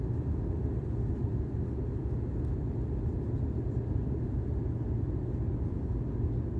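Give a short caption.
Airbus A320 cabin noise in flight: the steady rumble of the jet engines and the airflow past the fuselage.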